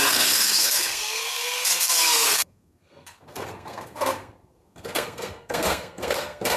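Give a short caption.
Power saw cutting through the box truck's roof to open the hole for a roof fan, its motor whine rising and falling as it cuts.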